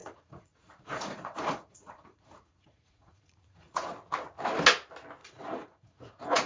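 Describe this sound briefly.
Dogs pawing and digging at the fabric flaps of an iDig plastic dig-bowl toy: scratching and rustling in irregular bouts with short pauses between them.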